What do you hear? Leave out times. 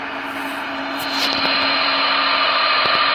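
Jet engines of a twin-engine widebody airliner running on the runway: a steady rush with high whining tones.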